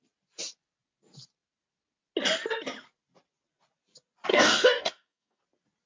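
A person coughing: two faint short sounds, then two loud coughing bouts about two seconds apart.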